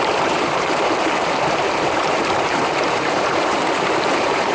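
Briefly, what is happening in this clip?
A swollen river in flood, its fast muddy water rushing steadily with an unbroken noise.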